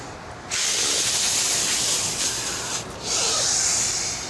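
A woman taking deep, exaggerated breaths: a loud, hissing breath through pursed lips lasting about two seconds, then a second, softer breath.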